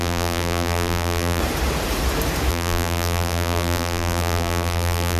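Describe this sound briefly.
Steady rain falling on the balcony and its plant leaves, an even hiss with a low rumble underneath.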